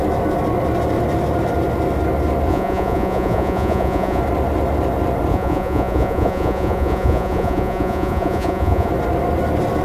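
Class 66 diesel-electric locomotive's EMD two-stroke V12 engine running steadily as the freight train moves slowly, heard from inside the cab: a loud, even drone with a deep rumble beneath it. A faint sharp click comes about eight and a half seconds in.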